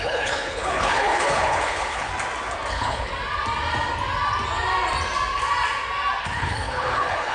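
Basketball game sound on a hardwood court: the ball bouncing as it is dribbled, under the voices of players and spectators.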